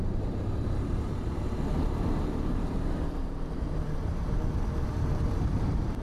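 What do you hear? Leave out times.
Bajaj Pulsar 150 motorcycle riding along a hill road: steady engine and wind rumble throughout.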